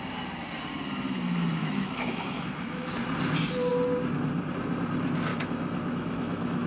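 A heavy vehicle engine rumbling, its pitch rising about a second in, with a loud burst of hiss near the end.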